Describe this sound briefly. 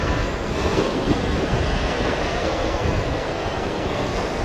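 Surf washing and breaking over shoreline rocks, with wind buffeting the microphone in a steady low rumble.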